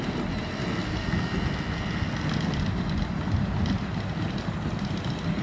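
Quad ATV engine running as it is ridden along a wooded trail, a low steady rumble, with a single sharp click near the end.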